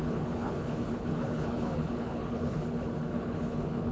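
1988 Duewag B80D light-rail car running, heard from inside: a steady rumble of wheels on rail with a hum of several held tones from the traction equipment.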